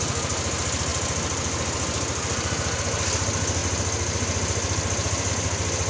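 Yamaha Aerox scooter's single-cylinder engine idling steadily on its stand, an even, rapid pulsing.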